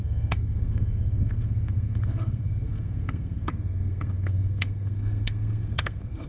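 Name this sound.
steam iron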